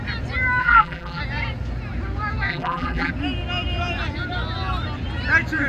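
Several voices calling out and chattering in a crowd, with a few louder shouts, over a steady low rumble.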